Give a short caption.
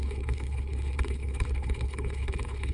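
Cessna 172's four-cylinder Lycoming piston engine and propeller running steadily while the plane taxis on the ground, a loud low drone heard from inside the cabin.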